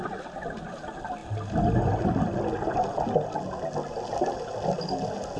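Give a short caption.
Underwater sound of a scuba diver breathing through a regulator.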